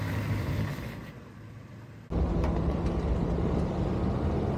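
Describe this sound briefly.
Toyota 4Runner engine revving and labouring in several stretches as the truck crawls over icy rock ledges, pitch rising and falling with the throttle.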